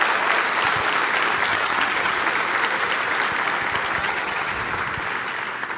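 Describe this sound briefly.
A seated audience applauding.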